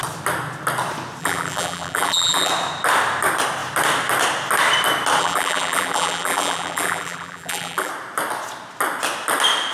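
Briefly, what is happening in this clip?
Table tennis rally in a blocking drill.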